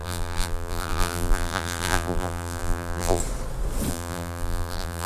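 A clear plastic display case of a diecast model car sliding out of its printed cardboard sleeve, with rubbing and scraping of plastic against card and scattered light clicks.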